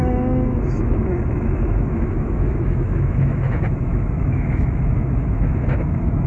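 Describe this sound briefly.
Steady road and engine noise heard inside a car cruising at highway speed on an interstate.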